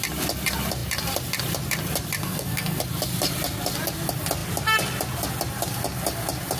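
Metal spatulas scraping and clacking against a steel karahi wok as thick chicken curry is stirred fast, about four strokes a second, over a steady low rumble. A brief ringing tone sounds about four and a half seconds in.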